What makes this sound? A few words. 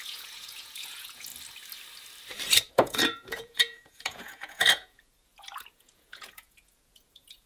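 pouring water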